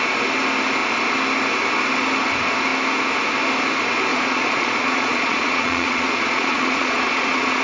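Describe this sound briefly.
Dell PowerEdge R720xd server's cooling fans running with a steady rush of air and whine while the server boots.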